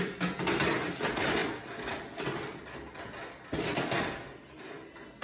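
Stainless grill pan and wire rack of a Paloma gas stove's fish grill rattling and clattering as the grill drawer is handled and slid back in, with sharp metal knocks among the rattle.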